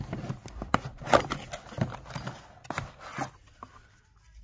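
A cardboard box being opened by hand and a small item lifted out: a quick run of rustles, scrapes and light knocks of cardboard, dying down about three and a half seconds in.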